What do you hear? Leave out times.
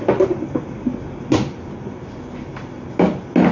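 Kitchen clatter.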